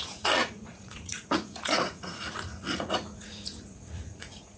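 Close-up eating sounds: instant ramen noodles being slurped and chewed, wet mouth smacks coming in short, irregular snatches, over a faint steady hum.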